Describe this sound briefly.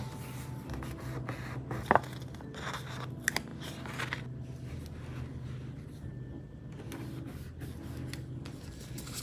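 Stickers being peeled from their sheets and pressed onto a paper journal page: scattered short tearing, crinkling and tapping sounds, some in quick clusters.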